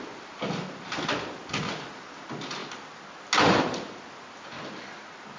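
Several footsteps and knocks on a wooden stage, then a stage-set door shutting with a bang about three seconds in, the loudest sound.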